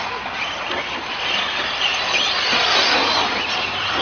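1/10-scale 4WD short course RC trucks racing on a dirt track: motors whining up and down in pitch as the trucks speed up and slow through the turns, over the hiss of tyres on dirt.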